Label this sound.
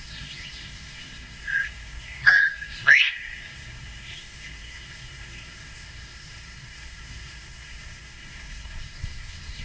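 bobwhite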